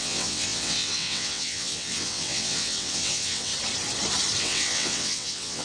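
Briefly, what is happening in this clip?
Steam locomotive hauling the train, heard from a carriage, with rapid chuffing from its exhaust.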